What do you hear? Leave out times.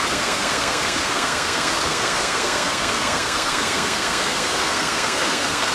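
Mountain river flowing: a steady, unbroken rush of water.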